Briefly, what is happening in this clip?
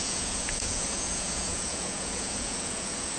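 Steady high-pitched drone of insects.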